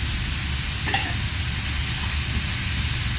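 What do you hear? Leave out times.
Finely chopped zucchini, carrot and onion sizzling steadily in oil in a frying pan as chopped fresh tomatoes are tipped in and stirred.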